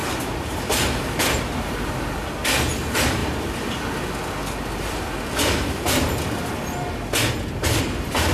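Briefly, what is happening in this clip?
Express train running on the rails: a steady low rumble.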